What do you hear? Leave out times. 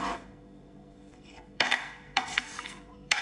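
Kitchen utensils scraping and rubbing on a cutting board: short scraping strokes in clusters of two to four.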